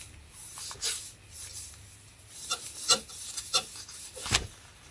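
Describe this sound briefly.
A cloth rag rubbing a paste into a steel scissor blade with quick back-and-forth strokes.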